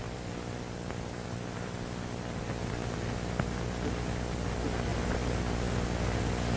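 Steady low hum with hiss, growing slightly louder toward the end, with a couple of faint clicks: the background noise of an old film soundtrack.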